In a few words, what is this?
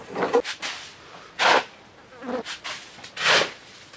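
stones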